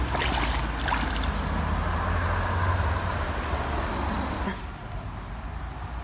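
Shallow stream running over a muddy riverbed, with a low rumble beneath it and a few small knocks. The rumble eases off about four and a half seconds in.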